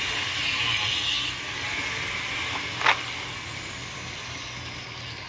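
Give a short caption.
A steady low motor hum under a hiss of outdoor background noise.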